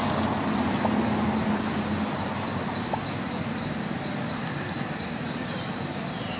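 Insects trilling steadily in a high band that swells and fades in pulsing patches, over a constant outdoor hiss.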